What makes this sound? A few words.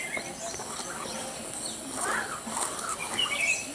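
bird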